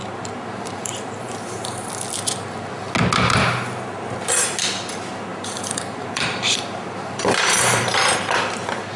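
A garlic press and other kitchen utensils being handled, giving a few knocks and clatters. The loudest come about three and a half and seven and a half seconds in, with lighter taps between them.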